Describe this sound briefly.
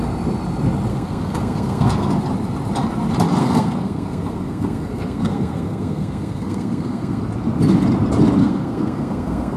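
Diesel engine of a heavy multi-axle bulk cement tanker truck running as the truck crawls over a rough dirt track, a steady low drone with small swells.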